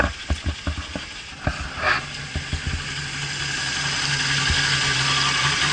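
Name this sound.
outboard motor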